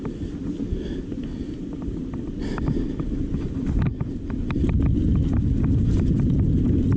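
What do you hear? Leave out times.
Mountain bike being ridden over a rough trail.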